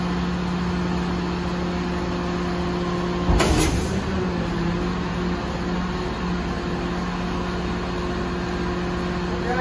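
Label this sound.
garbage truck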